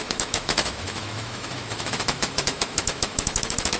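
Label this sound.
bat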